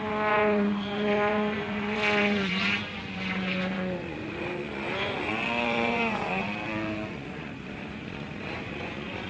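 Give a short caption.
ZDZ 180 twin-cylinder two-stroke gas engine with Pro-RC canister mufflers, powering a large-scale RC aerobatic plane in flight.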